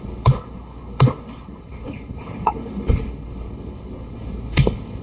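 Hatchet splitting kindling, its blade stuck in a block of wood that is banged down onto a wooden chopping block to drive the split. Three sharp wooden knocks, two close together near the start and one near the end, with softer knocks between.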